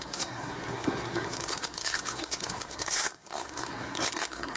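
A trading card pack wrapper being torn open and crinkled by hand, a rapid run of crackling and tearing noises with a short pause a little past halfway, as the cards are pulled out.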